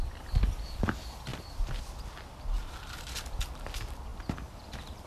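Irregular footsteps on frosty, snow-dusted grass: scattered short soft knocks, with a low rumble in the first second.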